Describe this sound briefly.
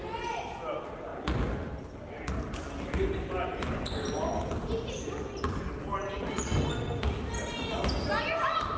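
A basketball being dribbled on a hardwood gym floor during a youth game, the bounces echoing in the large hall, with indistinct voices of players and spectators calling out throughout.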